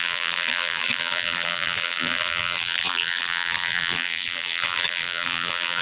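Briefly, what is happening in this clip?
Bathroom sink tap running steadily while cold water is used to wash a face.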